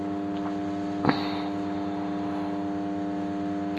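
A steady low electrical-sounding hum, with a single short click about a second in.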